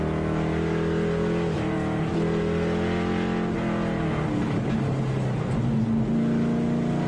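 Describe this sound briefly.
Limited Late Model race car's engine at racing speed, heard from an onboard camera: its pitch drops as the driver lifts for each turn and climbs again on the straights, several times over.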